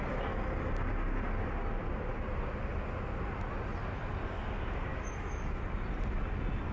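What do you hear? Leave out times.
Street traffic: a steady low rumble of road vehicles.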